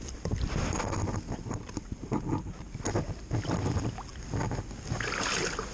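Water splashing and irregular knocks and thumps as a freshly hooked catfish is landed from the river and handled, with a dense flurry of them about half a second in.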